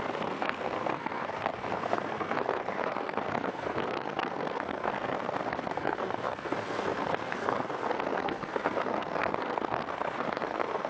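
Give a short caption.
Honda CB1300 motorcycle under way at road speed, heard from on board: a steady rush of wind and engine noise with no change in pace.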